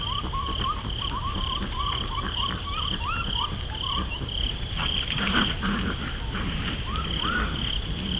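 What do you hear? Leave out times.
Night-time insect chorus.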